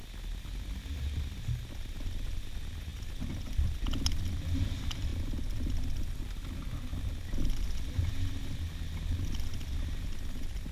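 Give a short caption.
Off-road vehicle engine running at low speed on a rough dirt trail, its low rumble swelling and easing several times.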